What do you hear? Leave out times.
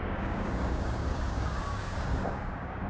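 Road traffic in a flooded street: the engines of a car and motorcycle tricycles driving through floodwater, over a steady low rumble and hiss.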